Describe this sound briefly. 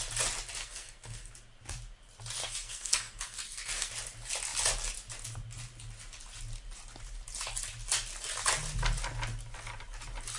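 Foil Upper Deck hockey card packs crinkling and tearing as they are opened and handled by hand, in irregular bursts of crackle.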